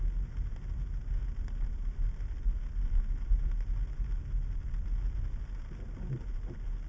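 A car driving slowly over a sleet-covered street, heard from inside the cabin: a steady low rumble of engine and road, with an even hiss of tyres on sleet and sleet falling.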